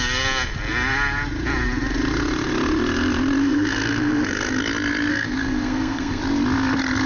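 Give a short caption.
Onboard sound of a motocross bike racing on a dirt track: its engine running hard, pitch rising and falling as the throttle is opened and shut.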